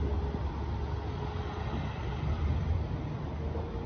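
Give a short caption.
Fire engine's diesel engine running with a steady low rumble as the truck pulls out of the station bay.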